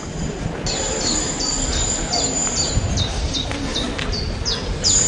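Bird chirping: a quick series of short, high notes that fall in pitch, two or three a second, over a thin steady high tone.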